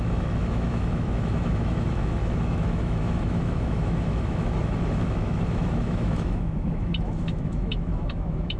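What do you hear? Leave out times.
Semi-truck engine and road noise heard from inside the cab while driving at highway speed, a steady low drone.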